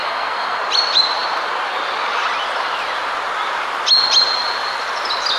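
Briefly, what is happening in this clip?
Birds chirping and calling over a steady background hiss.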